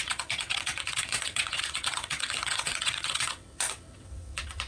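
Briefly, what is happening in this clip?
Computer keyboard typing, a fast run of clicking keystrokes, heard in turn through two microphones. The typing is quieter through the RØDE XDM-100 dynamic mic.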